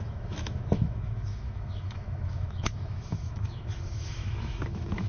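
Plastic footwell trim panel and its wiring connectors being handled, with a few clicks, the sharpest about two and a half seconds in, as the connectors are plugged in. A steady low hum runs underneath and cuts off suddenly near the end.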